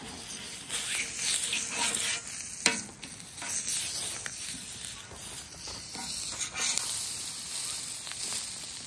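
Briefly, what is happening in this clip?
Liver frying in hot fat, with a steady sizzle and frequent short scrapes and knocks of stirring.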